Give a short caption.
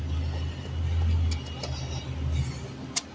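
A person doing burpees with push-ups on concrete.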